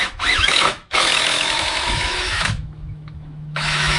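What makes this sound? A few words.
cordless drill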